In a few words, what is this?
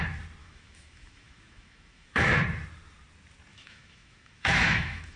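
sledgehammer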